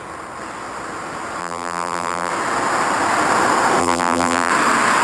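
A road vehicle passing on the street. Its tyre and engine noise swells steadily and is loudest about three and a half seconds in.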